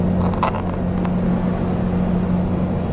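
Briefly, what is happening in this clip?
Steady low hum of a ship's machinery, with a hiss of wind and sea over it.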